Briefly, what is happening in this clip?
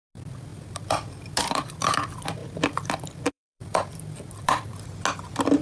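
Close-miked eating: a mouth chewing and biting dessert, with many quick wet clicking mouth sounds in runs, broken by several brief silent cuts.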